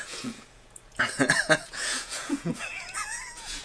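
Two men stifling laughter: breathy snickers and chuckles in short bursts, with a brief high squeaky warble about three seconds in.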